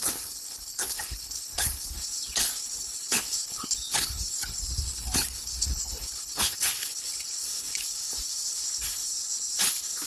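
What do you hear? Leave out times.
A steady high-pitched insect chirring, with irregular sharp clicks and taps over it.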